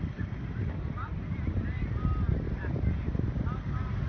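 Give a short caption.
Dense motorbike and car traffic with a steady engine and road rumble and the voices of a crowd.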